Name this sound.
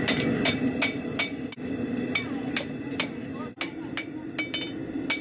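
anvil hammering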